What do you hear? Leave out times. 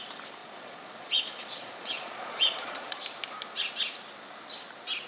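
Small songbirds chirping.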